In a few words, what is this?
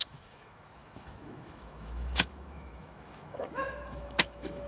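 knocks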